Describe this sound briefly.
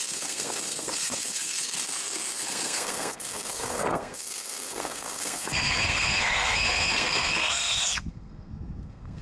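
Cordless battery-powered mini chainsaw running with a high whine, its pitch sagging as the chain bites into a rotten log.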